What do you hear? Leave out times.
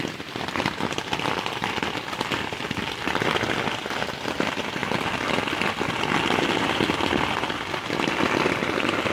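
Rain falling on a tent's fabric, heard from inside the tent: a dense, uneven patter of drops that swells louder a few times.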